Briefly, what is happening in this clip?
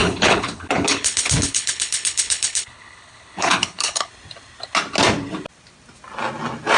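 Knocks and clatters of a cast-iron hot sandwich maker being handled, its hinged plates shut and set down.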